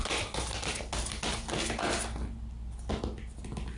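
Tarot cards being shuffled in the hands: a quick run of soft card clicks for about two seconds, then a few single taps.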